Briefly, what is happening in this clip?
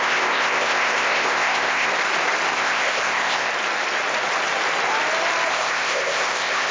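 Opera house audience applauding steadily, with scattered shouts from the crowd over the clapping.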